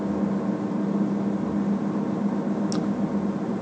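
Steady low machine hum over a faint hiss, with a single short click about three seconds in.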